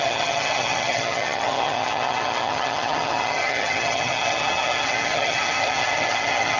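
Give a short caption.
Drew Barrymore Flower blow dryer running steadily, blowing air onto wet acrylic paint on a canvas. Its level rises and falls a little as it is moved about.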